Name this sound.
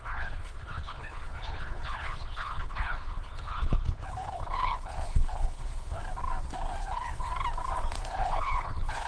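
bird flock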